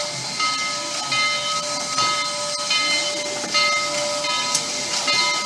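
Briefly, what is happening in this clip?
Southern Railway 4501, a 2-8-2 Mikado steam locomotive, moving slowly at close range.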